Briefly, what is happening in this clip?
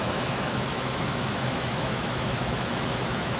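Steady rushing noise of grow-room ventilation fans, with a constant low hum underneath.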